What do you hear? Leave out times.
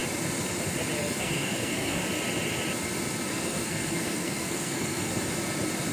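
Steady jet turbine noise from a Boeing 737 Business Jet being pushed back: a loud, even rushing hiss with a few thin steady tones that does not change.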